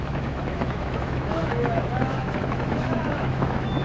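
Running footsteps: many pairs of running shoes slapping on asphalt as a group of runners passes, with faint voices and a steady low hum in the background.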